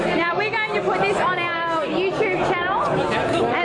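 Several people talking at once, indistinct overlapping chatter of a small group in a room.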